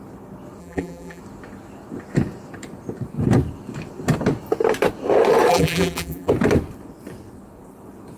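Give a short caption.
Irregular clicks and knocks of a hand screwdriver and Torx bit working at a screw in a car's plastic door trim.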